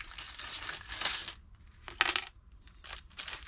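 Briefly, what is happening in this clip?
Clear plastic packaging bag crinkling and rustling as it is handled and opened.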